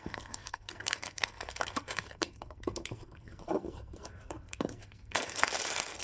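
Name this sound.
plastic bag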